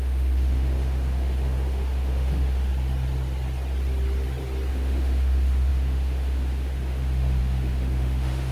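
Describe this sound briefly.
A motor running.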